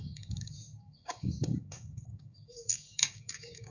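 Small cardboard box being handled and opened by hand: scattered light taps, scrapes and clicks of the cardboard. There are a few louder knocks about one and a half seconds in and sharp clicks near three seconds.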